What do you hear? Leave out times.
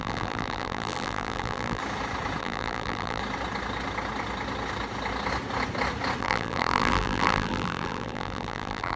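MAN fire engine's diesel engine running at idle.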